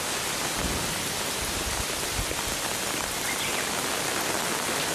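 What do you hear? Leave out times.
Steady rain falling and pattering on wet concrete and rock, with a few dull low thumps scattered through it.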